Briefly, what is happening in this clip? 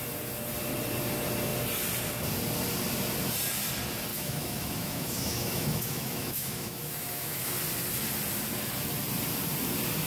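Steady machinery noise from an automated bottle palletizing line.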